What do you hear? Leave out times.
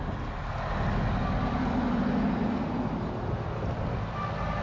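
Convoy of heavy lorries driving past one after another at low speed, diesel engines running and tyres on the road, growing louder as each cab passes close.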